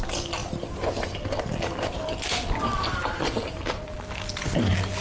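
Close-up wet chewing and lip-smacking of a mouthful of rice and fish in curry sauce, with many small sharp mouth clicks. A brief low hummed "mm" comes about four and a half seconds in.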